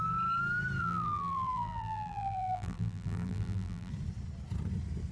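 Motorcycle siren winding up, then falling in pitch and cutting off about two and a half seconds in, over the steady low rumble of Harley-Davidson V-twin motorcycle engines running.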